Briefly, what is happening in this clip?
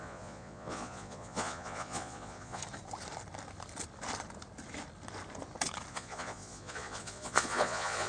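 Footsteps crunching and shifting on a stony gravel riverbank, in irregular bursts of sharp crunches, while a hooked fish is played and netted.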